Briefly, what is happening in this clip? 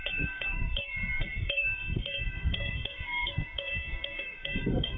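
Many metal livestock bells clanking irregularly and continuously, their ringing held at a few fixed pitches, over a low rumbling underneath, like a flock of bell-wearing animals on the move.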